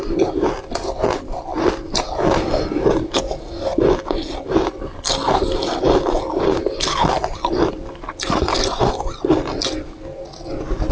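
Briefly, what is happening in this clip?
A person biting into and chewing a crumbly white food close to the microphone. Many sharp, irregular crunches follow one another all the way through.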